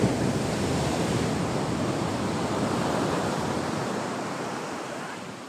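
Ocean surf: a wave breaks and its rush of water washes up the beach, slowly dying away toward the end.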